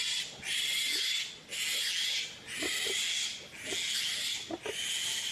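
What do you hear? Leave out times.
Kunekune piglets squealing, about a dozen loud, shrill screams one after another, as they are carried into a new pen.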